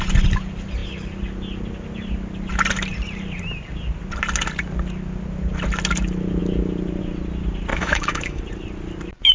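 White-naped jay bathing in a shallow water basin, splashing and fluttering its wings in the water in about five short bursts a second or two apart. Near the end come two sharp, very short bird calls in quick succession, the loudest sounds.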